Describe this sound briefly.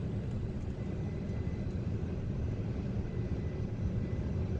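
Boeing 747-400 on its takeoff roll, heard inside the cockpit: a steady rumble from its four turbofan engines at takeoff thrust and its wheels on the runway.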